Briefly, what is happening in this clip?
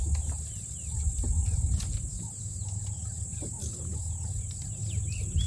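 African elephants browsing on leafy bushes: rustling and scattered snaps of twigs and branches.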